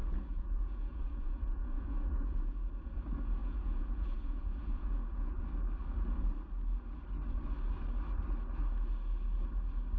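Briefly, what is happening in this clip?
Wind buffeting the microphone of a camera mounted on a moving road bicycle, a steady deep rumble, with tyre and road noise underneath and a few sharp knocks.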